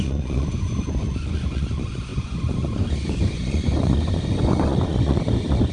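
Radio-controlled Cen F450 crawler truck driving, its electric motor giving a steady high whine that fades out a second in, over continuous crackling and clatter from the truck moving.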